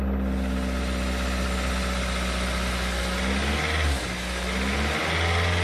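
Car engine running at idle, blipped up in revs about three and a half seconds in and again near the end.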